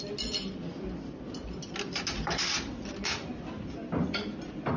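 Forks and spoons clinking and scraping on china plates in scattered light clicks, with a cluster of sharper clinks about two to three seconds in.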